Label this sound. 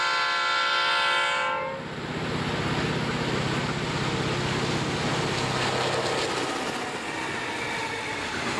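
freight train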